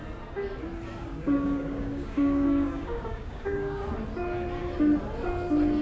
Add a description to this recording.
*Best with headphones* Eating, drinking, listening and people-watching at Cafe du Monde in NOLA. Street performer, traffic, dishes, talking, laughing, CA-14(quasi binaural) > Tascam DR100 MK2